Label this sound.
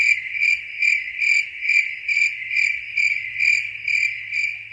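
cricket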